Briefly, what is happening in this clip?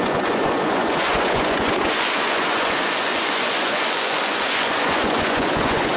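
Atlas Oryx helicopter in flight, heard from the open cabin door: a loud, steady roar of its engines and rotor mixed with wind buffeting the microphone.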